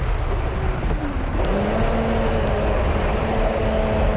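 Radio-controlled racing boat's motor whining as the boat runs over the water, with heavy rushing of water and wind on the onboard microphone. The motor's pitch is low at first, rises about one and a half seconds in, holds steady, and starts climbing again at the very end.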